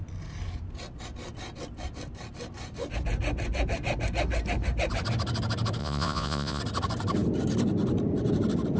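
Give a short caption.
Hacksaw cutting through a metal bimini-top frame tube.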